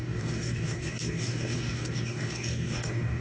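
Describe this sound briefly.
Knitting needles clicking faintly now and then while purl stitches are worked, with light rubbing of yarn, over a steady low hum.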